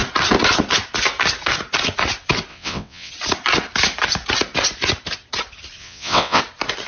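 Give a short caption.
A deck of tarot cards being shuffled and handled by hand: a quick, irregular run of crisp card flicks and slaps.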